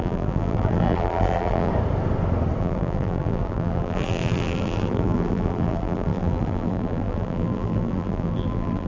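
CFMoto 250NK single-cylinder engine running as the motorcycle slows to a stop in traffic. About three and a half seconds in, a hiss lasts about a second.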